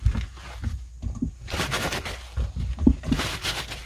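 A towel rustling as washed chili peppers are rubbed dry, in two stretches, with a few soft knocks as the peppers are set down on the cutting board.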